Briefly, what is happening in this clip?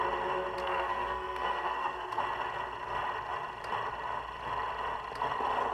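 Shellac 78 rpm record playing on a Supraphon Supralion portable gramophone.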